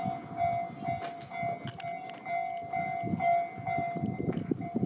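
Railway level-crossing warning bell ringing steadily, about two strikes a second, over a low irregular rumble.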